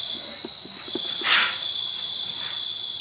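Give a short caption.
Insects chirping: a steady high-pitched drone.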